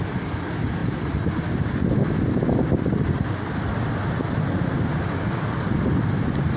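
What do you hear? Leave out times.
Passenger train running along the track, heard from an open carriage window: a steady rumble of wheels on rails mixed with wind rush.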